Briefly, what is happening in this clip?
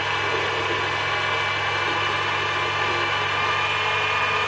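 Sherline bench lathe running steadily with a constant motor whine and hum while turning a hard steel bar with a carbide tool.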